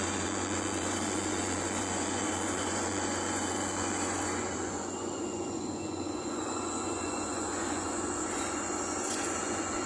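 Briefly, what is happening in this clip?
Bus ride heard from inside the cabin.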